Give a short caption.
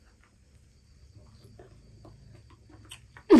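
Scattered small crunches and mouth clicks of people eating crispy fried chicken lollipops.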